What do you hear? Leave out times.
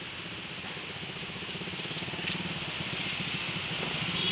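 Traffic driving through floodwater on a city road: engines running and tyres swishing through water.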